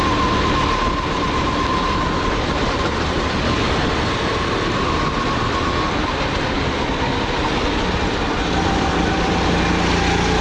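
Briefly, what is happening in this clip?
SODI GT5R rental kart's 270 cc, 9 hp single-cylinder four-stroke engine running hard, heard onboard at racing speed, its note wavering slightly up and down with the throttle.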